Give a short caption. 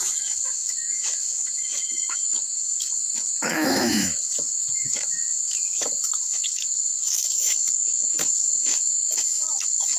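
A steady, high-pitched chorus of insects chirring, with a handful of short, loud mouth noises from someone eating by hand.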